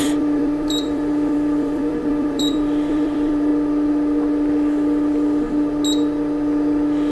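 Resin 3D printer's Z-axis stepper motor humming steadily as it raises the build plate, with three short high beeps from the touchscreen as buttons are pressed.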